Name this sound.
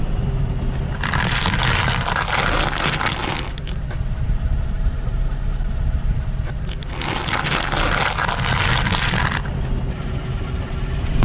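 tyre crushing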